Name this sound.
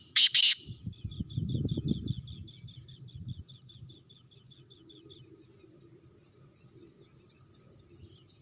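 francolin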